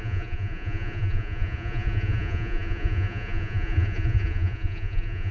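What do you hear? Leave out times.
A Ford Ranger 4WD driving along a dirt forest track, with steady engine and tyre noise under a heavy low rumble.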